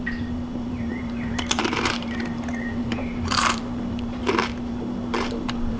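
A corn tortilla chip being chewed slowly with the mouth closed: scattered short crunches, the loudest about three seconds in, over a steady low hum.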